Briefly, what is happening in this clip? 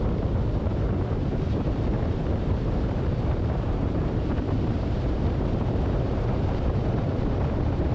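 Steady rush of wind and road noise from an SUV driving at speed, with wind buffeting the microphone.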